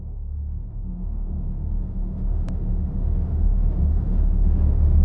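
Low rumbling ambient drone, swelling steadily in loudness, with one faint click partway through.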